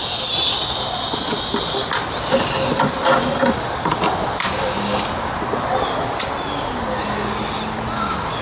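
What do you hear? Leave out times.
Clear acrylic cover knocking and clacking against the base as it is handled and set down over a cassette-deck demo mechanism.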